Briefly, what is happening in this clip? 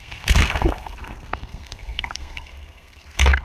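Sea surf washing right over a camera held at the waterline.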